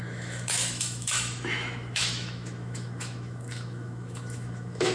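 Kitchen shears snipping and cracking through a cooked crab leg's shell: a few sharp, uneven snaps over a steady low hum.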